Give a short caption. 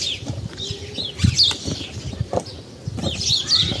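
Small birds chirping over and over in quick, short calls, with footsteps on a stony gravel path.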